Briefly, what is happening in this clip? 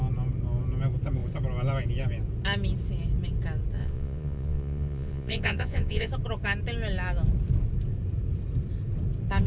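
Steady low rumble of a car's engine and tyres heard from inside the cabin while driving on a city street, with a few stretches of quiet talking.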